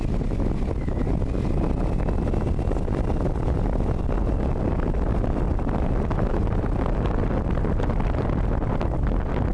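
A car driving along a paved street: loud, steady wind rumble on the microphone over the road and engine noise.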